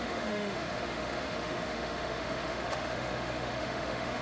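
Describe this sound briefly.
Dallara 392 Formula 3 car's Volkswagen four-cylinder racing engine idling.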